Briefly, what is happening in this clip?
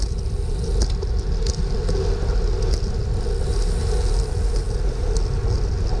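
Steady rumble of wind rushing over a bike-mounted action camera's microphone, with road and tyre noise, as a road bike rides in a racing pack at about 25 mph. Scattered short ticks sound over it.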